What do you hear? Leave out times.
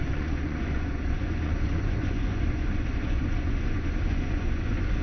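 1925 Ford Model T's four-cylinder side-valve engine running steadily as the car drives along at road speed, with road and wind noise.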